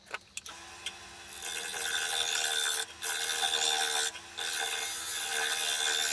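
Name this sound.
wood lathe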